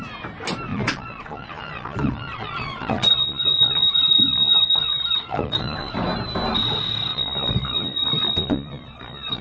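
Many short bird calls, with a steady high-pitched tone coming in about three seconds in and holding until near the end, briefly broken partway through.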